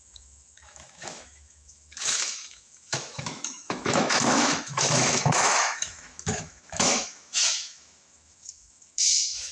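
10/3 cable with a bare ground being pulled through the wall opening into a sub panel box: a series of irregular scraping and rubbing strokes, loudest around the middle.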